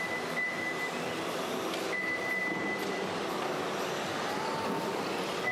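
Electric RC rally cars running on a dirt track: a steady wash of motor and tyre noise, with a thin high motor whine that comes and goes. The sound changes abruptly twice where the footage is cut.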